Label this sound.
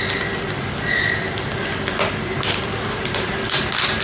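food wrapper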